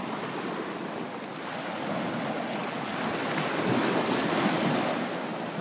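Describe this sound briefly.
Small bay waves washing up and draining back over a sandy beach.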